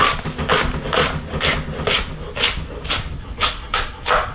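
Chef's knife dicing an onion on a wooden cutting board: a steady run of knocks of the blade on the board, about two a second.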